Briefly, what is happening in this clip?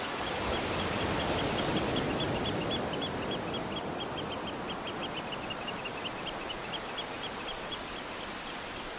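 Sea surf breaking and washing up a beach.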